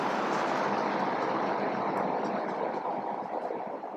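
Felt-tip marker writing on paper, a steady hiss of the tip dragging across the sheet that fades over the last second or so.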